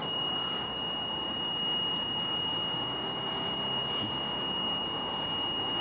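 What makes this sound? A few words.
road traffic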